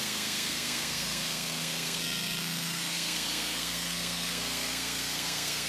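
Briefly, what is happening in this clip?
Opposed-twin Briggs & Stratton engine of a racing lawn mower running loud and steady on a dyno, its pitch drifting up and down a little.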